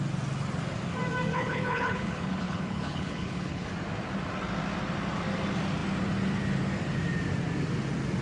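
Road traffic: a steady low engine hum, with a vehicle horn tooting once for just under a second about a second in.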